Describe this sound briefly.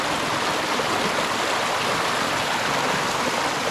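Mountain stream running, a steady, unbroken rush of flowing water.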